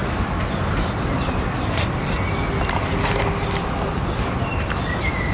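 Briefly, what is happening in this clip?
Steady outdoor background noise with a few short bird chirps, and several faint crisp crunches from a person biting into a raw apple.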